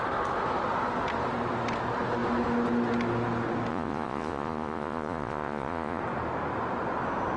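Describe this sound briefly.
Road traffic: cars passing one after another, their tyre and engine noise swelling and fading.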